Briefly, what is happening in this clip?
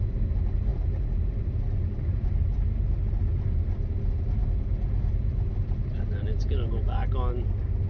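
Steady low rumble of a running combine harvester heard from inside its cab, with a steady hum over it.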